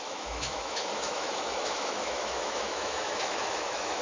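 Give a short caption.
Heavy rain pouring steadily through an open window.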